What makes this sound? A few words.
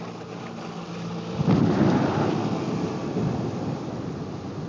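outboard motor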